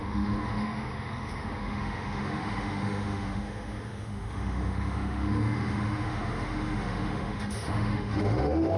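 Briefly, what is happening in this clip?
Mercedes-Benz Axor 1840 truck's straight-six diesel revved in quick repeated blips through a button-operated loud exhaust, each blip a short surge.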